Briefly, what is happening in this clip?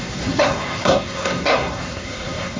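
A metal utensil clinking and scraping against a large metal cooking pot of freshly cooked white pulao rice, about six sharp clinks, some with a short metallic ring.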